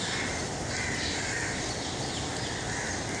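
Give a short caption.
Birds calling, with crow-like caws repeating, over a steady low hum.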